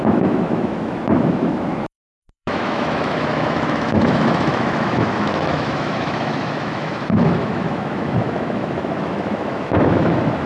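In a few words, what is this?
fireworks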